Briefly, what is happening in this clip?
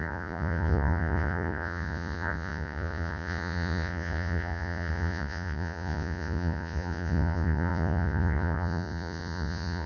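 Underwater sound through an action camera's housing.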